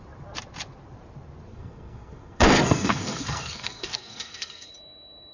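Two sharp clicks, then a loud shotgun blast at a car with glass shattering and tinkling down for about two seconds. The sound then drops away to a steady high ringing tone.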